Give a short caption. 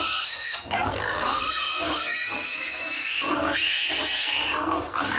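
Young pig screaming in distress, its head stuck between the bars of a metal pen gate while it is pulled free.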